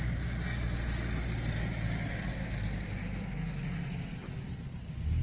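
A steady low rumble with a hiss above it, easing off over the last two seconds.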